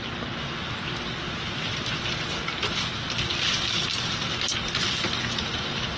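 Car wash water spraying and splattering on the windshield and body, heard from inside the car's cabin over the steady hum of the wash machinery. A few sharper spatters and a click come about halfway through.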